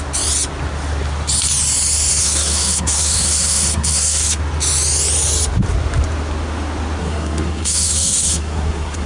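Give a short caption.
Aerosol spray paint can hissing in many short and longer bursts, starting and stopping again and again as outlines are painted.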